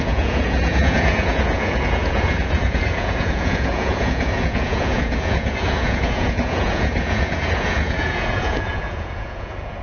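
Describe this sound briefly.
Indian Railways passenger coaches rushing past, their wheels clattering and rumbling on the track.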